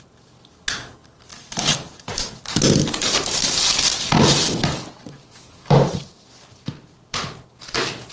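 Plastic shrink-wrap being torn and crinkled off a sealed trading-card box, in a series of short rips and crinkles, the longest running from about three to five seconds in.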